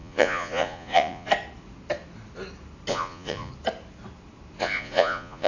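An elderly man coughing hard on a mouthful of food: a fit of about a dozen sharp coughs over some five seconds, bunched at the start and again near the end.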